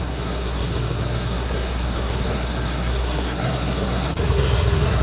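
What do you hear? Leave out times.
Zetor 3011 tractor's diesel engine idling steadily.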